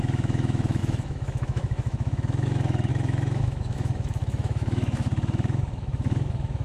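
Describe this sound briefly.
Scrambler motorcycle's engine running at steady throttle.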